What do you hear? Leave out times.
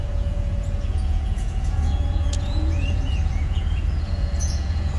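Low steady rumble of a Plasser multiple tie tamper's diesel engine as the track machine rolls slowly toward the listener.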